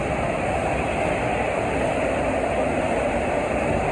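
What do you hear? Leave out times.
Steady rushing of water from a FlowRider sheet-wave machine: a thin sheet of pumped water racing up the padded slope under a bodyboarder.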